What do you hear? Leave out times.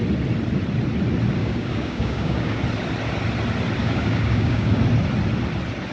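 Heavy rain falling steadily, with a deep rumbling that swells up and dies back several times.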